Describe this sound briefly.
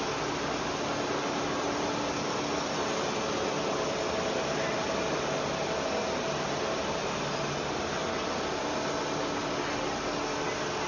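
Computerized single-needle quilting machine running as it stitches a comforter: a steady whirring machine noise with a faint hum.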